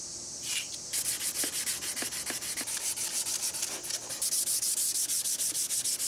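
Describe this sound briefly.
220-grit sandpaper dry-sanding a plastic taillight lens and its epoxy crack repairs with fast, rhythmic back-and-forth strokes, smoothing out coarser 120-grit scratches.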